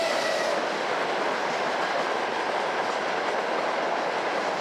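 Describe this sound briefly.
A freight train of loaded open wagons hauled by a VL80T electric locomotive rolls past at speed, its wheels clattering steadily over the rail joints.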